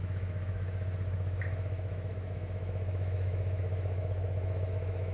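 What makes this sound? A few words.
engine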